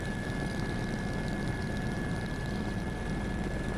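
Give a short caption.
Helicopter in flight, heard from inside the cabin: steady, loud engine and rotor noise with a thin, steady high whine.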